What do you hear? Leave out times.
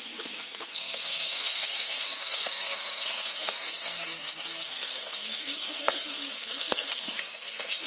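Fish steaks frying in hot oil in a kadai (wok), a steady hiss of sizzling as the pieces are lifted out.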